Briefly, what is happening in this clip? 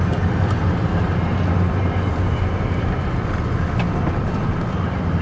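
A car driving, heard from inside the cabin: a steady low engine and tyre hum on the road, with a couple of faint clicks.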